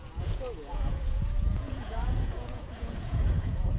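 Wind rumbling on the microphone of a camera on a moving mountain bike, a steady low buffeting, with a brief laugh about a second in.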